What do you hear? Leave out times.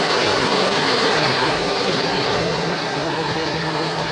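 2003 Chevrolet Trailblazer's Vortec engine idling steadily just after being started, with a faint whine that drifts gently up and down in pitch.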